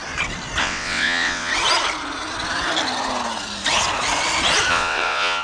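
Arrma Kraton EXB RC truck running on 6S LiPo power across skatepark concrete: the brushless motor whines, its pitch rising and falling with the throttle, over the noise of the tyres on the concrete.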